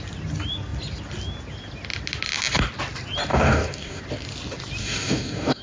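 A few sharp clicks and a short run of scraping from small parts being handled, the loudest click about two and a half seconds in, with faint bird chirps repeating in the background.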